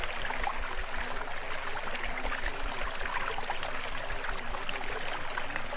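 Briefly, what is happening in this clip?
Steady running-water sound like a babbling stream, laid over a low, constant hum that throbs in a fast, even pulse.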